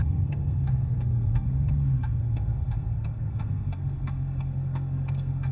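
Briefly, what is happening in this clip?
2021 Dodge Scat Pack's 6.4-litre HEMI V8, heard from inside the cabin, slowing down and idling at a stop.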